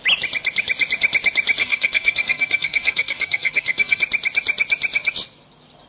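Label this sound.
bird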